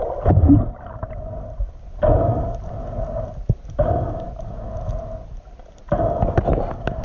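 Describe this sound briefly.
Underwater sound picked up by a camera on a reef dive: a steady mid-pitched hum under gurgling water.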